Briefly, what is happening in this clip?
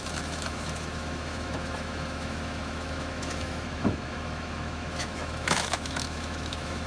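Tractor-driven hydraulic log splitter at work: a steady low engine hum, with the loud crack and splintering of logs being split about half a dozen times.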